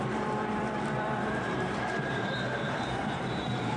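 Loud, steady street din of a protest crowd, with a few faint held tones partway through.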